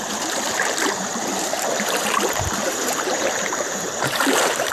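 River water running and trickling steadily, with a louder burst of splashing about four and a half seconds in.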